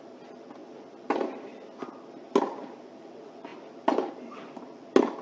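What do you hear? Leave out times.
Tennis rally.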